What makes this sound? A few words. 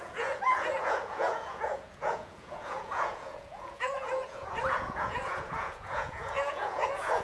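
dog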